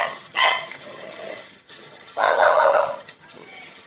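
Infant vocalizing: two short sounds near the start, then a longer one about halfway through.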